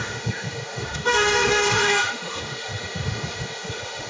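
A vehicle horn sounds one steady honk lasting about a second, over a low, uneven rumble.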